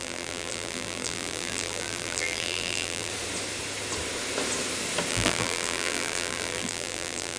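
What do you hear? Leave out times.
Outdoor wetland ambience: a steady hiss.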